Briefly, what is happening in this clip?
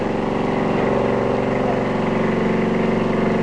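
Crawler bulldozer's diesel engine running with a steady, even drone.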